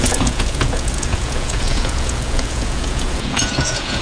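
Thick, wet sourdough starter sliding out of a glass measuring bowl into a stainless steel mixing bowl as it is scraped out with a metal utensil: a steady crackly, squelching noise with small clinks of metal on glass, and one sharper clink about three-quarters of the way through.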